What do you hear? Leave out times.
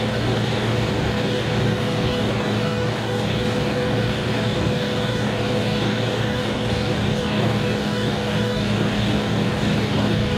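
2015 Infiniti Q70's 3.7-litre V6 idling steadily under the open hood while warming up after a cold start, with the ticking and tapping that the owner finds loud but takes to be normal for these engines.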